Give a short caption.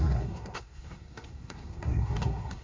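Three-week-old Great Pyrenees puppies growling as they play-fight: three short, low grumbling growls, with scattered clicks and rustles between them.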